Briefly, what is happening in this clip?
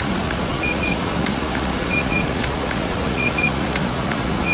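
LG system air conditioner outdoor unit running with a steady low hum.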